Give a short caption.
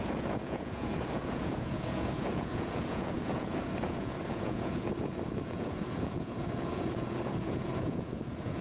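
Ultra Heavy-lift Amphibious Connector prototype's engines running steadily, under heavy wind noise on the microphone and breaking surf.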